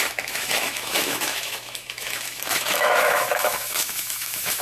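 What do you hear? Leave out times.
Plastic bag of sugar snap peas crinkling in the hands.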